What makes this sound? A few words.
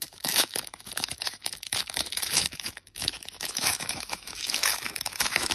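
foil wrapper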